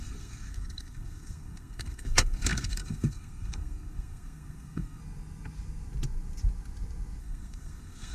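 Wind rumbling on the microphone while a hooked bass is fought at the surface. A burst of splashing and sharp knocks about two seconds in is the loudest sound, followed by a few lighter knocks.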